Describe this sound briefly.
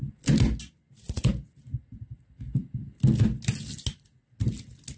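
Burnt copper winding being pulled and torn out of a refrigerator fan motor, in irregular scraping, tearing rasps with sharp knocks in between.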